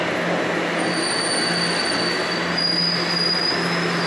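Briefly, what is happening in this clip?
Toronto Rocket subway train pulling into an underground station, with a steady rumble of the wheels on the rails.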